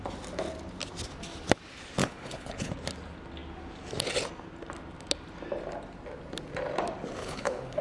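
Basset hound puppy gnawing a raw marrow bone on a tile floor: irregular clicks and scrapes of teeth on bone and bone on tile, with a few sharp knocks.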